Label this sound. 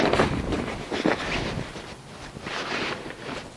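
bed sheets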